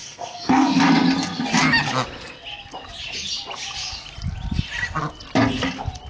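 Domestic white goose honking: a run of loud, harsh honks starting about half a second in, then another short honk near the end.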